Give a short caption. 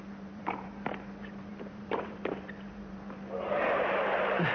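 Tennis rally.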